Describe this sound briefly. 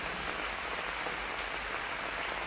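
Heavy typhoon rain falling steadily on hard, wet ground, with faint scattered drop ticks.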